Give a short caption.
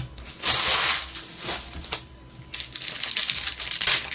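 Trading cards handled with light clicks.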